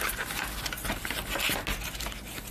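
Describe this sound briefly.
Crinkling and rustling of a plastic toolkit pouch being handled.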